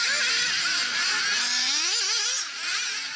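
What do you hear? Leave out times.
Several nitro RC buggy engines screaming at high revs as they race, their high-pitched whines overlapping and rising and falling in pitch with throttle through the corners and jumps.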